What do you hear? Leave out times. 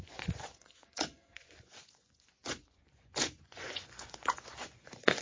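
Glossy slime being squeezed, stretched and kneaded by hand, giving runs of sharp, sticky clicks and pops.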